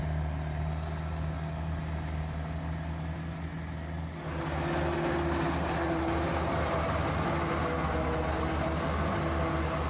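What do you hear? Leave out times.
Farm tractor's diesel engine running steadily under load as it pulls a rotary tiller through wet paddy mud.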